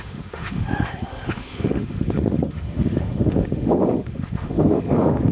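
Footsteps crunching on sand in an uneven walking rhythm, with a short wavering vocal sound about a second in.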